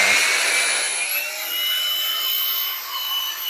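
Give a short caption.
Electric drill spinning a wet 500-grit sanding pad against a plastic headlight lens, sanding off old glue residue. The motor whine rises as it spins up.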